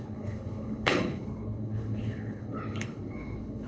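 Metal forks clinking and scraping against ceramic plates as cake is eaten: a few short, sharp clinks, the loudest about a second in, over a faint steady hum.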